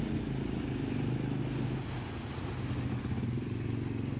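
ATV quad bike engine running at low revs while the quad is driven through a shallow stream. The engine note is steady and eases off slightly about two seconds in.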